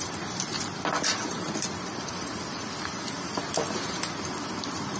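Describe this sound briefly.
Cooking at a wood-burning tent stove with a steaming pot of soup being stirred with a wooden spoon: a few scattered light clicks and knocks over a faint steady hum.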